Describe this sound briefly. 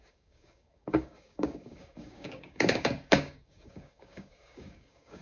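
Plastic storage-tub lid being fitted and pressed shut.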